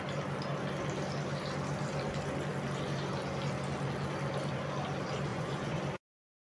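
Breadcrumb-coated potato cubes deep-frying in hot oil: a steady sizzle and bubbling, broken by a silent gap of about half a second near the end.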